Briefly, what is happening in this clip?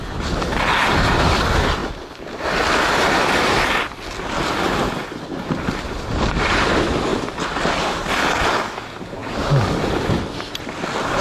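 Skis scraping and carving across packed snow in a run of linked turns.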